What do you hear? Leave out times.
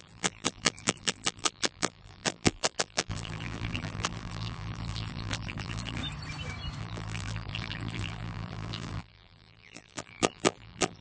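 Hammer tapping small nails through split-bamboo slats into a bamboo frame.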